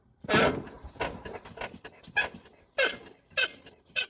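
Front suspension of a 1981 Chevrolet C10 squeaking in a steady rhythm, about seven sharp squeaks, roughly one every 0.6 s, the first and one near the middle the loudest. The squeak is blamed on worn lower control arm bushings, and a worn ball joint.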